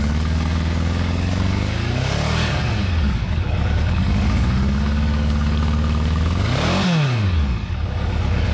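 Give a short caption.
Honda CB750's inline-four engine idling through its chrome exhaust and blipped up and back down several times.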